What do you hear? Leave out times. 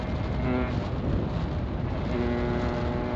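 Yamaha RX-King's two-stroke single-cylinder engine held at a steady high pitch at speed, with wind rushing over the microphone.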